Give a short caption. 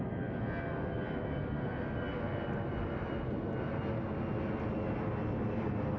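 Twin-engine jet airliner passing overhead, its engines a steady loud rush with a high whine that slowly falls in pitch.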